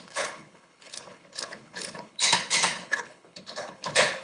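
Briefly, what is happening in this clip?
Click-type torque wrench set to 80 foot-pounds pulled hard and fast on a wheel fastener, giving a series of short, sharp metallic clicks and clacks. The aggressive pulls overshoot the setting, reaching 98 and 109 foot-pounds.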